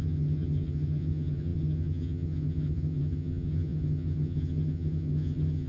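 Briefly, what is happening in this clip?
Airliner cabin noise in flight: a steady low rumble of the jet engines and rushing air, heard inside the cabin.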